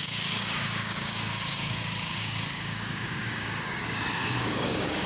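An engine running steadily: a low, even drone with a hiss over it.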